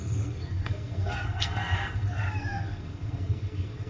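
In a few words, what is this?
rooster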